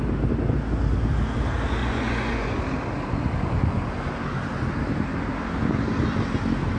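Steady, loud outdoor rumble: wind buffeting the microphone and a low drone, with no distinct single event.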